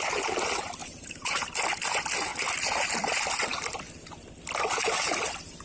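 Water splashing and sloshing as a plastic toy is swished and rubbed by hand in shallow water, in three bouts with short pauses between.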